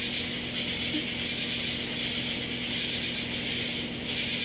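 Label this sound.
katydid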